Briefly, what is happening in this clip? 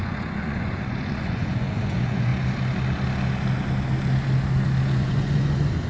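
Engine and propeller of a small single-engine piston airplane droning steadily.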